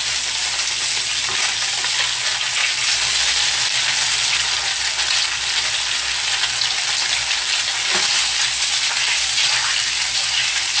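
Tofu cubes sizzling and crackling in a frying pan, fried in mayonnaise used in place of oil, with now and then a light knock or scrape of a plastic spatula as the browned cubes are turned over.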